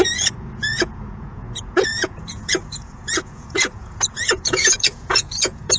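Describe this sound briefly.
Peregrine falcons calling at the nest during an incubation changeover.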